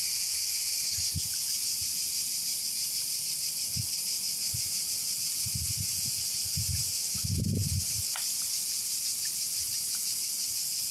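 Steady high-pitched, rapidly pulsing drone of cicadas in summer heat. A few low bumps of handling on the phone's microphone, the loudest about seven and a half seconds in.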